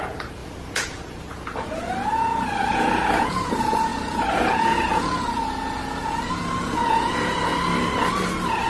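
Brushless 24-volt motor of an Opove Apex Pro massage gun: a click about half a second in, then the motor starts with a whine that rises in pitch and runs on, wavering and dipping now and then as the gun is worked against the forearm.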